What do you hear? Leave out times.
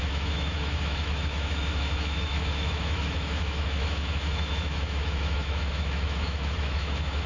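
Small wooden boat's engine running steadily, a loud, even low drone.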